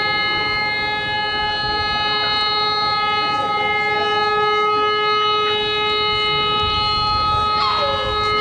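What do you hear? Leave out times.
Civil defence siren sounding one long, steady, unwavering tone.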